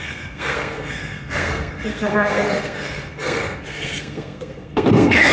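A man breathing hard and gasping, out of breath from exhaustion after a ten-minute kettlebell set: a string of heavy breaths under a second apart, then a much louder burst about five seconds in.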